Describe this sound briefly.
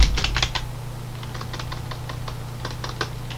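Typing on a computer keyboard: bursts of rapid keystrokes separated by pauses.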